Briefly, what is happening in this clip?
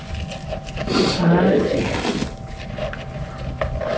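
Scattered light metallic clicks and rattles as pushrods are handled and pulled from a rust-corroded LS V8 engine block.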